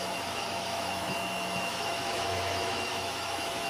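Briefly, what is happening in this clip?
HART Pet Glide vacuum running on carpet: a steady motor whine over the rumble of the floor head.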